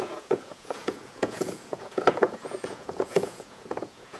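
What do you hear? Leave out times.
Irregular small clicks and knocks of a kayak fitting and its screws being handled and fitted back onto the plastic hull.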